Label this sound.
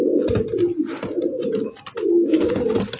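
pigeon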